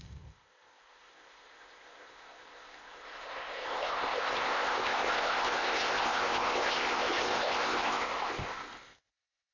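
Running, splashing water, like a stream of water falling into a pool, faint at first, swelling over a few seconds, then fading out about nine seconds in.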